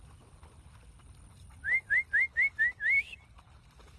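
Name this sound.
whistle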